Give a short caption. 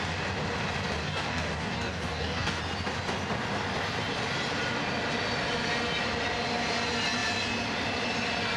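Intermodal well cars of a long freight train rolling past: a steady, loud rumble and clatter of steel wheels on the rails.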